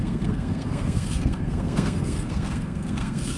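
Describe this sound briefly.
Wind buffeting the microphone on a small boat under way, a steady low rumbling flutter with water noise beneath it.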